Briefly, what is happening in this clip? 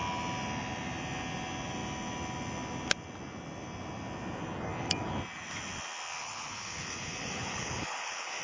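Motor of a radio-controlled model floatplane buzzing as it runs across the water, fading as it moves away, with a few sharp clicks.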